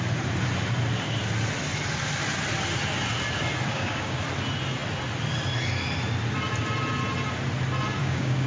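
Steady low engine-like hum over traffic noise.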